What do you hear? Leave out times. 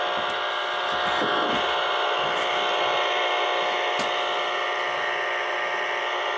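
Sonar FS-23 tube AM CB radio's speaker giving out steady static on an open channel between transmissions, with its automatic noise limiter switched on. The hiss is held to a narrow band, with several faint steady tones running through it.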